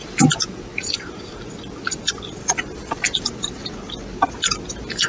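A person chewing a gummy fruit snack: faint, irregular mouth clicks.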